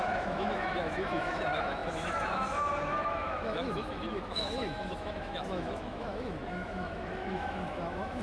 neoscenes: football fans in Kiel
Kiel, Germany